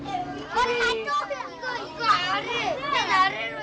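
Young children talking in high voices, calling out that they already know what is being explained.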